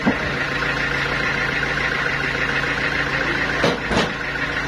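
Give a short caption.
A sawmill band saw cuts through a large hardwood log with a loud, steady hiss.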